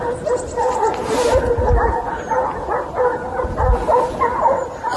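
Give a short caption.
Pack of hunting hounds baying in the distance as they drive a wild boar.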